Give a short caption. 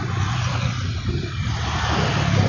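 Street traffic: motor vehicles running and passing by on the road.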